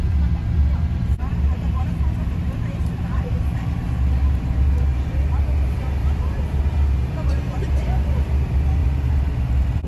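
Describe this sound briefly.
Inside an intercity coach bus on the move: a steady low rumble of engine and road noise.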